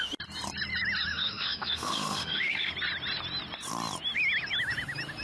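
A dog growling steadily, with high wavering whines, while it mouths a hard round ball. Two louder rough grunts come about two and four seconds in.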